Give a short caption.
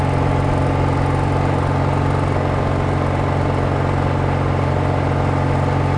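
BMW R100RS air-cooled OHV boxer twin running steadily under way, a low, even exhaust drone.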